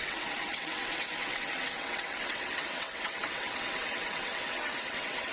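Band sawmill running steadily, a continuous machine drone with a few light knocks over it.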